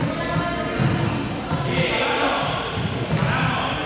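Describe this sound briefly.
Balls bouncing on a sports-hall floor, with indistinct voices echoing in the large hall throughout.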